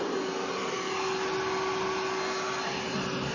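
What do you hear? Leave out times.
Cordless leaf blower running steadily at full speed, blowing air across a wet jet ski hull.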